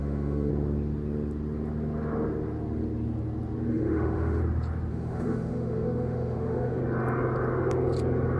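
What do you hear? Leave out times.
Distant drone of a Douglas DC-3 (C-47A) flying past, from its two Pratt & Whitney R-1830 Twin Wasp radial engines.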